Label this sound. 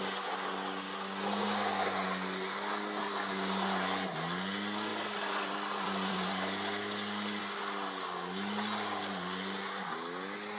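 ATV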